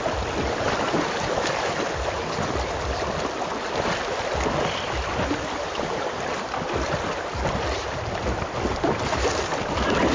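Swift river water rushing and splashing around a packraft as it is paddled downstream, with a steady low rumble of wind on the microphone.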